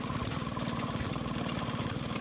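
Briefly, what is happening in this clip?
Maytag two-stroke gas engine running steadily, firing in fast, even beats, with a faint steady high whine underneath.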